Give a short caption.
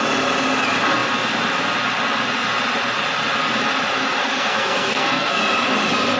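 Cordless drill drilling through white sheet-metal gutter flashing at the corner seam: a short spin.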